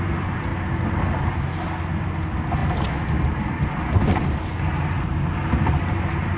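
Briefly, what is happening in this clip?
Steady engine hum and tyre rumble heard from inside a moving car, picked up by a dashcam.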